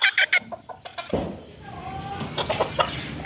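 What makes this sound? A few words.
rooster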